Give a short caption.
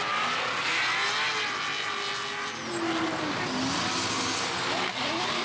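Several drift cars sliding in tandem: their engines rev up and down, rising and falling in pitch over one another, and their tyres screech as they slide.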